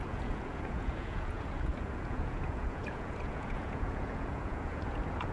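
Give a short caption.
Shallow sea water lapping around a wading angler's legs, a steady wash of small waves with a few faint light ticks.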